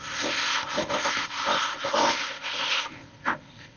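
Aluminium straight edge scraped along wet cement plaster while screeding the edge of a sunshade: a sharp tap, then a run of gritty rasping strokes for about three seconds, ending with a single knock.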